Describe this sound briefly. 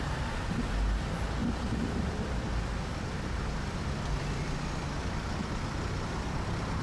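Road traffic: a line of cars moving slowly past close by, their engines giving a steady low hum under the tyre noise.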